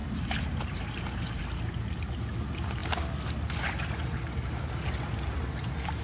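Shallow muddy water splashing and trickling as a woven bamboo fish trap is dipped into a stream pool. A few short, sharp splashes come through over a steady low rumble.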